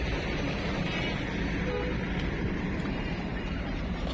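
Steady road traffic noise: passing vehicles and running engines as an even wash, with a few sharp clicks near the end.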